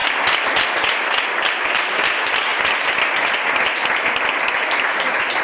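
Congregation applauding: many people clapping together, loud and steady.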